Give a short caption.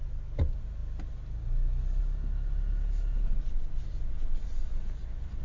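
Heard from inside the cab: the 2024 GMC Canyon AT4X AEV's 2.7-litre turbo inline-four and drivetrain giving a low, steady rumble as the truck crawls over rocks, with a few sharp knocks.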